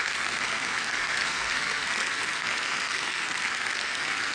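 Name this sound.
audience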